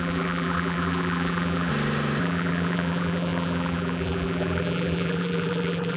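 Isuzu Trooper's engine running hard under load as the 4x4 tries to pull out of deep mud, a steady drone that rises a little in pitch about four and a half seconds in while the wheels spin.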